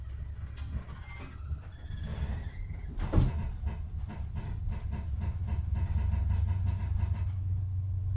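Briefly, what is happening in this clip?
Interior sound of an HST coach as the train pulls away from a station.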